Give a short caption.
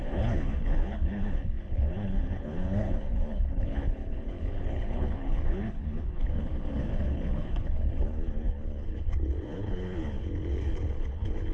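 Dirt bike engine running hard and revving up and down over and over as the throttle is opened and closed along a rough forest trail.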